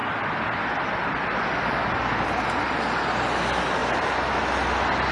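Distant road traffic: a steady hiss with a low vehicle rumble that swells from about one and a half seconds in.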